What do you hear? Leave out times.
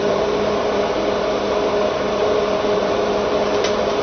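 Steady electric hum of a kitchen fan motor, with even-pitched tones over a soft rushing noise.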